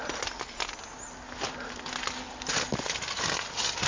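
Footsteps crunching through dry fallen leaves and dead twigs, with irregular crackles and snaps of small branches underfoot; one sharp snap near the end of the third second is the loudest.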